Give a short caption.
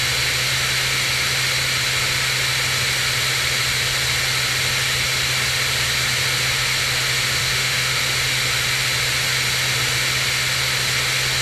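Cirrus SR22's six-cylinder piston engine and propeller droning steadily in cruising flight, under an even rushing hiss of airflow past the microphone.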